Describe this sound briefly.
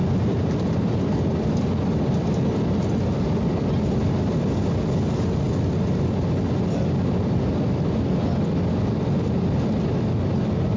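Steady engine and rushing-air noise inside the cabin of an Embraer 190 jet airliner in flight.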